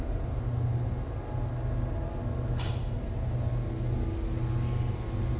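Steady low drone of a ferry's engines and machinery heard from inside the ship, with one sharp click about two and a half seconds in.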